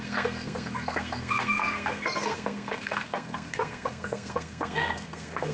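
Domestic chickens clucking in short, scattered calls, with a run of clearer pitched calls about one and a half seconds in, over a faint steady low hum.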